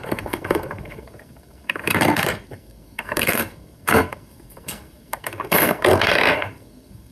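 Plastic Lego parts clacking and scraping as the candy machine's coin slider is pushed and pulled by hand, in a string of short clacks and scrapes. About two-thirds in comes a longer, louder rattle as a steel marble runs out through the mechanism.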